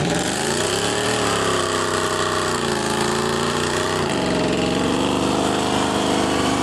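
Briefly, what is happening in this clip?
V8 muscle car engine revved hard and held at high revs over a steady hiss.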